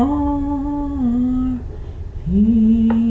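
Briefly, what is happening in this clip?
A woman humming a slow tune without words in long held notes.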